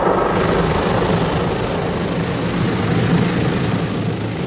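Automatic car wash heard from inside the car: a steady mechanical drone from the wash machinery, with water and foam spraying on the glass and a rotating brush sweeping over the windshield near the end.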